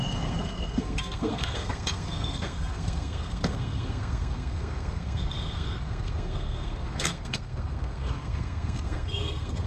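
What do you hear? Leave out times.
Road traffic rumbling steadily, with scattered sharp clicks and scrapes from a metal spatula on an iron griddle.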